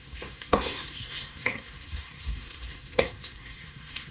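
Sliced onion sizzling as it sautés in hot oil, stirred with a wooden spatula that knocks against the pot a few times, the loudest knock about three seconds in.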